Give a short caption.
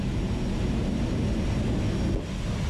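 Turbine jet engines of two jet-powered drag cars running at the starting line: a loud, steady rushing noise with a thin high turbine whine.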